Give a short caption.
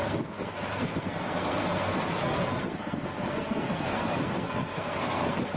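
Engine and road noise inside a vintage car cruising at highway speed.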